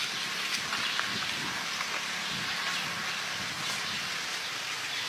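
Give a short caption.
Steady hiss of outdoor background noise.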